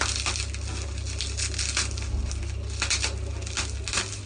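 Wrapping on a small item being pulled open by hand: irregular crackles and rustles.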